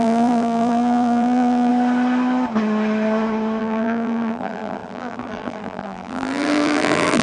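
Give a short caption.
Rally car engines running hard, one car after another. The revs climb, drop back in sudden steps as the driver changes gear, and fall away off the throttle into the bends before picking up again.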